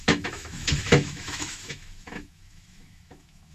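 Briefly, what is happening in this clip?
Cabin noise inside a moving gondola lift.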